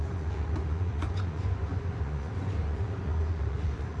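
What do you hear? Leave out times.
Steady low machine hum of commercial kitchen equipment, with a few light clicks and clatters of utensils or trays.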